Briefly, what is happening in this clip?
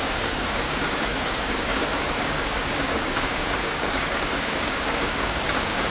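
Steady rain: an even, dense hiss of falling drops that runs on without a break.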